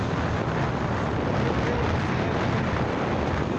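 Steady wind buffeting the microphone on a boat under way, with the boat's running and water rushing past in a continuous loud rumble.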